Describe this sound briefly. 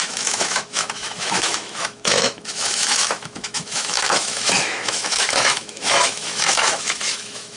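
Clear plastic wrapping crinkling and rustling in irregular bursts as it is pulled off a model railway coach by hand.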